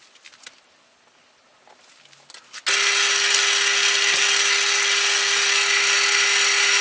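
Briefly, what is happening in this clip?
A few light clicks and taps of handling at the lathe.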